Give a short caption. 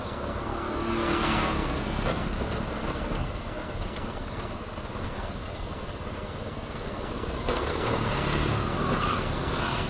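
Small motorbike's engine running under way, with wind and road noise.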